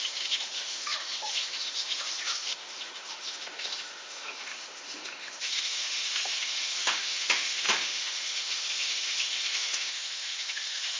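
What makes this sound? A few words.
frying fish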